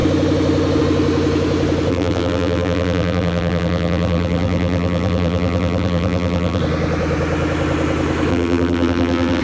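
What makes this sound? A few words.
car engine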